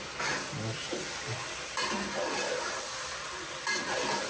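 Food sizzling in a hot pot as it is stirred, with a utensil knocking sharply against the pot three times, about two seconds apart.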